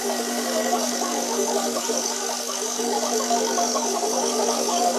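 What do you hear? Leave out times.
Scroll saw running with a steady electric buzz, its reciprocating blade cutting through a large board.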